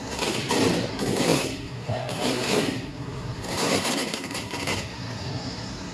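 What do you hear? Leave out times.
Back panel of an LED mirror being handled and lifted off its aluminium frame: three bursts of scraping and rustling.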